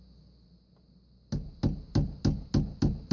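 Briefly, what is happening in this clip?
Rubber hammer handle tapping a plastic filter wrench on a whole-house sediment filter housing.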